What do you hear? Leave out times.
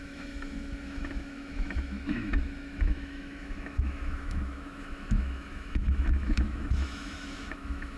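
Fire hose nozzle spraying onto a burning pickup truck.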